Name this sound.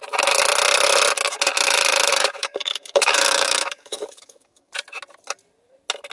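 handling materials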